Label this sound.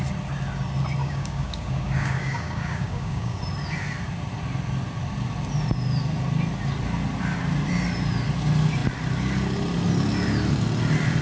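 vehicle engine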